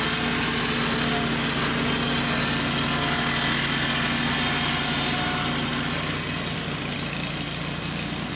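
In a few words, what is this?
board edger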